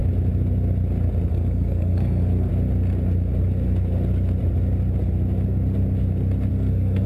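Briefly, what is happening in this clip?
Can-Am Outlander XT ATV engine running steadily at trail speed under the rider.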